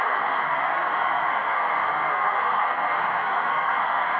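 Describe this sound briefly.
Tecsun PL-680 shortwave receiver on 7142 kHz lower sideband giving a steady hiss of band noise, with no station transmitting.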